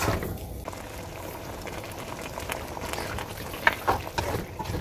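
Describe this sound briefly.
A black cooking spoon scraping and knocking against a metal wok as squid pieces are stirred in a simmering sauce.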